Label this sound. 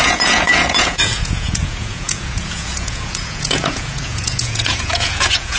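food preparation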